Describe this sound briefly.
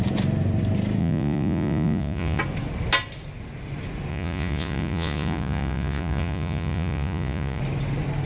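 Steady motor hum over outdoor street noise.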